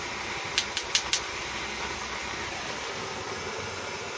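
Steady hiss of a lit gas blowtorch flame, with four quick sharp clicks close together about a second in.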